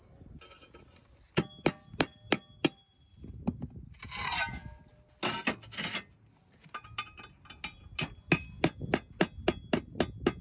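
Hand hammer tapping on clay roof tiles where the flashing meets them, each blow ringing briefly. The blows come in short groups, then in a fast run of about four a second over the last few seconds, with a short scrape about four seconds in.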